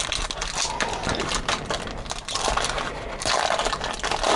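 Foil booster-pack wrapper being torn open and crinkled by hand: a run of crackling rustles, with two louder crunches about three and a half and four and a half seconds in.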